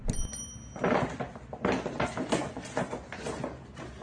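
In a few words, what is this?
paper bag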